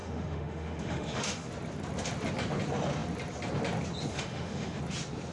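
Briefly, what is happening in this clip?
Interior of a MAZ 105.065 articulated city bus under way: a steady low engine and drivetrain drone, with the body and fittings rattling and clicking.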